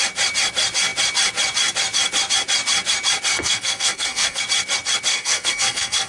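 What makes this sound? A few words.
hacksaw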